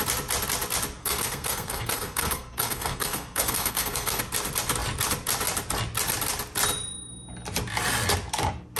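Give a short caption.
1938 Corona Sterling manual typewriter being typed on.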